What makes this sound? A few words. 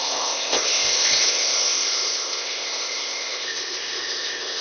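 bidet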